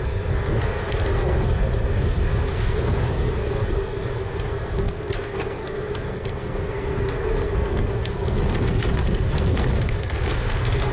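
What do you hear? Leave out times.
E-bike riding over tarmac, heard from a camera on the bike: wind rumbling on the microphone, a steady whine from the electric motor, and scattered light rattles over the bumps.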